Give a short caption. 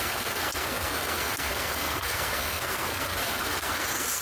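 Shallow river rushing over rocks, a steady rush of water, with scattered small clicks.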